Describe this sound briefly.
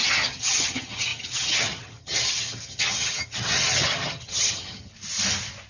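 Short straw hand broom sweeping a bare dusty floor.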